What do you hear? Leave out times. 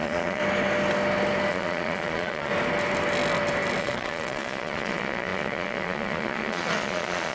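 Steady cabin noise inside a moving Scania K230UB single-deck bus: an even drone with a steady hum from its Scania DC9 diesel engine, driveline and air-conditioning.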